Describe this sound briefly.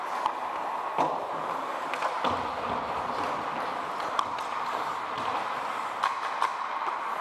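Ice hockey play heard from on the ice.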